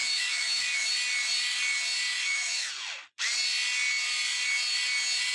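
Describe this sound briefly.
Electric hand mixer running steadily, its beaters churning thick cream cheese frosting in a plastic bowl.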